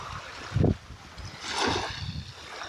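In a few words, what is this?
waves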